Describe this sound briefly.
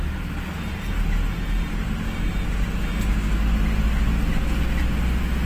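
Steady low rumble of a moving passenger vehicle heard from inside the cabin, with occasional sharp rattles and knocks.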